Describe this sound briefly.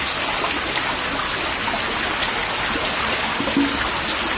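Steady rain sound, an even hiss that starts suddenly out of silence.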